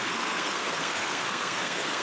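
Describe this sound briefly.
Shallow rocky stream rushing and splashing over boulders in small cascades, a steady, unchanging water sound.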